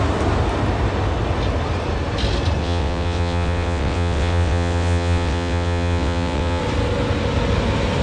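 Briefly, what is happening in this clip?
Diesel locomotives, a 44 class in front and a 42 class behind, hauling a passenger train slowly past.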